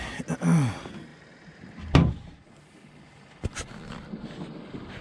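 A short sigh-like vocal sound in the first second, then one heavy thump about two seconds in and a lighter click a little later.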